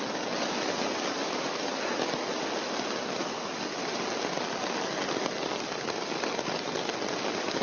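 Heavy thunder-shower rain falling on an Argon tarp, heard from underneath the fabric: a dense, steady hiss of drops.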